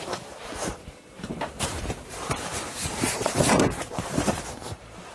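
Large leather sofa cushions being handled and set back onto a sofa bed: irregular thumps, rubs and rustles of leather and upholstery, loudest about halfway through.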